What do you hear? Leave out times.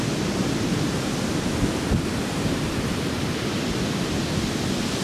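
Pacific Ocean surf breaking and washing up on a sandy beach.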